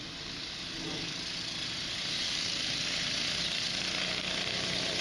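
Go-kart's Predator 420cc single-cylinder engine running in the distance, growing louder over the first couple of seconds as the kart approaches, over a steady hiss.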